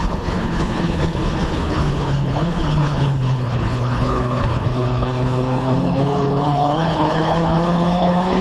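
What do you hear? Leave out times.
Turbocharged 4G15 four-cylinder engine of a Mitsubishi Colt Ralliart race car at race pace, heard from inside the cabin. The engine note falls as the car brakes and shifts down.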